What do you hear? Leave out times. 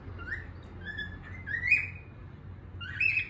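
Cockatiel singing: short whistled notes, many rising in pitch, in quick phrases of two to four with brief pauses between them.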